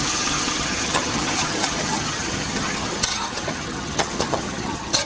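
Egg-and-bread omelette sizzling steadily on a hot flat iron griddle, with sharp clicks and scrapes of a metal spatula on the pan, a few scattered and the loudest near the end as the omelette is lifted and flipped.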